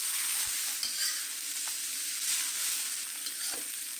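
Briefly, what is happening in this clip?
Pea shoots stir-frying in hot oil with garlic and ginger in a wok.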